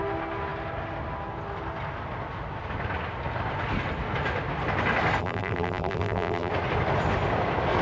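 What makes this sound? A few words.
train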